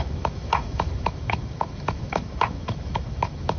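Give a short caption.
Wooden pestle pounding chilies in a clay mortar.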